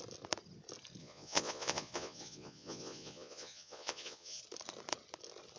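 Irregular sharp clicks and crackling rattles from a phone sitting loosely on moving bicycle handlebars, over a low rumble of the ride.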